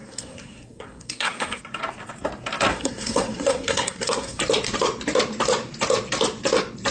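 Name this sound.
dog drinking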